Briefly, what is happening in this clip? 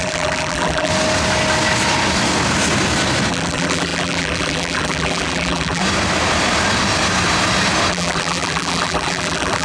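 Norfolk Southern manifest freight train rolling past, a loud, steady run of rail cars over the track.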